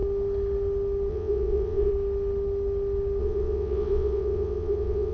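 A steady pure tone near 400 Hz from the vacuum-tube AM radio's speaker, the test tone it reproduces while its tuned coils are being peaked during alignment.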